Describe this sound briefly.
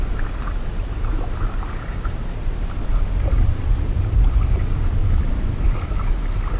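Canoe paddle strokes.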